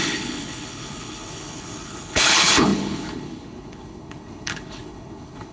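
Bag-on-valve aerosol filling machine venting compressed air: a sharp hiss at the start that fades away, and another short hiss about two seconds in, then a couple of faint clicks near the end.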